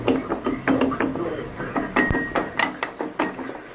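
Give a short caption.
Sprockets, gears and drive chain of a 1991 DYMB 8 thickness planer rattling and clicking as they are rocked by hand: a run of irregular metal clicks.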